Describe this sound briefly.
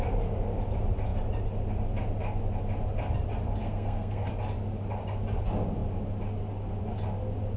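Steady low hum of a ship-to-shore container gantry crane's drives heard in the operator cab, with scattered clicks and rattles.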